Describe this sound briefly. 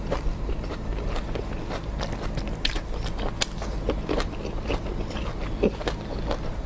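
Close-miked eating sounds: chewing with many short, irregular wet mouth clicks and smacks, over a steady low background hum.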